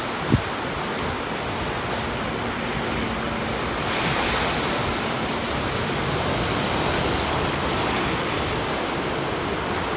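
Pacific surf washing over a rocky shore: a steady wash of breaking waves that swells about four seconds in. A brief low thump sounds about half a second in.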